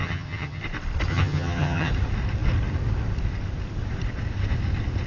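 Wind buffeting the microphone in a gusty, low rumble, with a few faint handling clicks.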